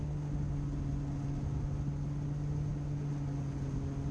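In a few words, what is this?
jet ski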